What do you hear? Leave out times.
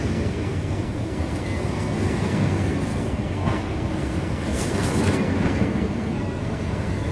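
Grain hopper wagons of a freight train rolling past, a steady rumble with wheels clacking over the rail joints.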